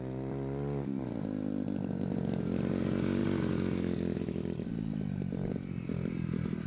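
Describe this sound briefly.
Honda Z50 mini bike's small single-cylinder four-stroke engine running under way.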